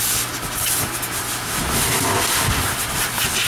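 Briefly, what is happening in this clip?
Fingers rubbing along the fold of paper cardstock to crease it, in quick repeated strokes.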